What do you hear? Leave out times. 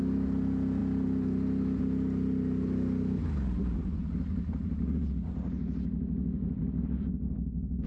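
Can-Am Renegade XMR 1000R's V-twin engine running through an SLG Sniper slip-on exhaust while riding.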